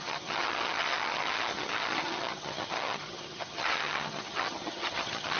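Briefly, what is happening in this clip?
A Rottweiler breathing and snuffling through its nose right at the microphone.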